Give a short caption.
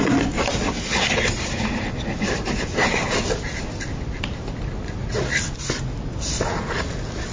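Handling noises from a plastic TV remote control being taken out of its cardboard box: light rubbing and rustling.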